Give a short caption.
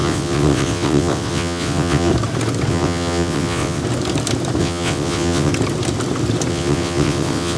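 Steady low background noise with scattered soft clicks and light crackles.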